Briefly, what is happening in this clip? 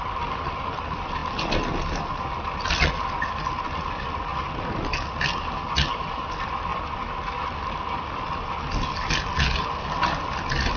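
Road bicycle rolling along asphalt, heard from a camera mounted on the bike: steady tyre hiss and wind on the microphone with low gusts, scattered sharp clicks and rattles as the bike goes over bumps, and a thin steady tone underneath.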